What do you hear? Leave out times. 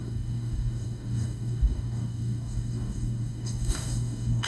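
Felt-tip alcohol marker (Spectrum Noir Illustrator, shade CR8) scratching softly on cardstock as red is coloured in, over a steady low hum.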